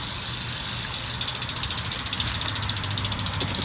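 A rapid, even mechanical ticking over a low steady hum; the ticking fades briefly and returns about one and a half seconds in.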